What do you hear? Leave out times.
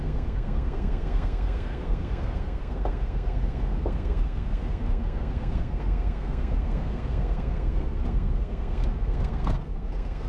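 Jeep driving along a dirt trail: a steady low rumble of engine and tyres.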